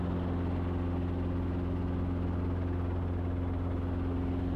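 Small helicopter flying low on its landing approach: the engine and rotor make a steady drone with a constant low hum.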